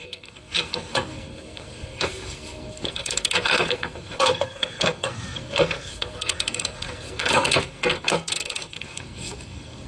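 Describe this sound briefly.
Hand ratchet with a 15 mm socket clicking in bursts as the stabilizer bar bushing bracket bolts are loosened, with metallic clinks of socket and bolts.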